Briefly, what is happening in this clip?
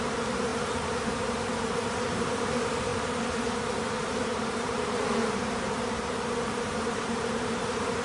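Japanese honeybees buzzing in flight around their wooden box hive: a steady, even drone of wings.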